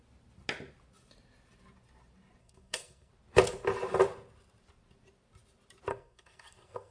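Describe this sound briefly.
Circuit boards and the aluminium card chassis of an avionics unit being handled on a bench.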